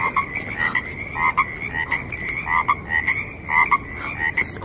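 A chorus of frogs calling from the water's edge: short croaks repeating about once a second over a steady high trill.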